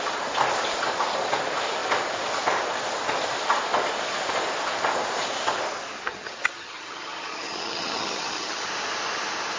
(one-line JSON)
{"title": "Düstere Str., Göttingen, Germany - Sound of rain recorded from window", "date": "2020-08-28 23:22:00", "description": "Recorder: SONY IC recorder, ICD-PX333\nRecorded at the window in front of my desk. The recorder was moved among plants. It touched leaves every now and then.", "latitude": "51.53", "longitude": "9.93", "altitude": "151", "timezone": "Europe/Berlin"}